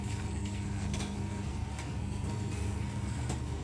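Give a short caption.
Electric sugarcane juicer running with a steady motor hum as cane stalks are fed through its rollers and crushed.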